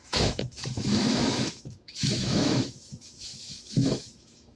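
Plastic grocery packaging rustling and crinkling in two stretches as items are handled, with a sharp knock near the start and another about four seconds in.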